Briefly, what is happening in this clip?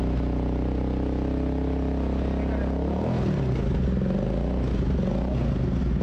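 Bajaj Pulsar NS200's single-cylinder engine running through a newly fitted aftermarket exhaust.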